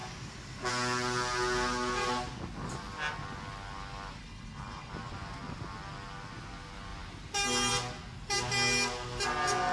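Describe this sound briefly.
Truck air horns sounding in repeated blasts, several tones at once, some in short notes that change pitch. Between the blasts, the low rumble of passing truck engines.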